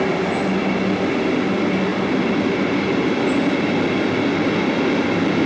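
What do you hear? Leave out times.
Freight train running through a station at speed.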